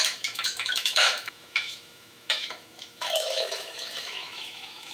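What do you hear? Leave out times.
Wooden chopsticks beating egg and dashi in a glass measuring jug, in runs of quick light ticks against the glass.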